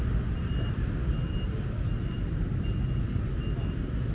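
A vehicle's reversing alarm beeping steadily, a short high beep about every three-quarters of a second, over the low rumble of street traffic and engines.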